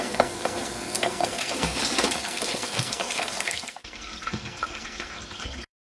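Starch-coated chicken pieces deep-frying in hot oil in a stainless steel pot: a steady sizzle full of crackling pops. It drops a little in level about three and a half seconds in and cuts off abruptly near the end.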